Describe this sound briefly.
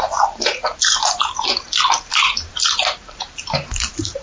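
Close-miked mouth sounds of a person eating raw seafood sashimi dipped in chogochujang.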